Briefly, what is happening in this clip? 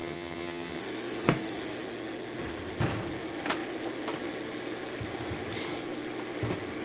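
Steady electrical hum and hiss, broken by scattered sharp clicks.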